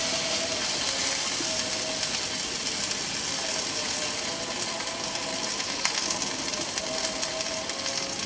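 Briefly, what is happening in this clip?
Sliced mushrooms and onion sizzling in a nonstick frying pan, stirred with a spatula that knocks against the pan a few times.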